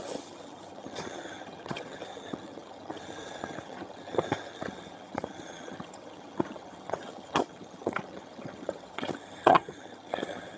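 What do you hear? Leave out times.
Footsteps of a person walking along a dirt forest trail scattered with fallen leaves: a run of irregular crunching footfalls.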